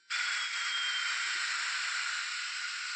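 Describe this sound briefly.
Sound decoder in a Märklin Z scale ETA 150 railcar model playing a hiss of escaping air.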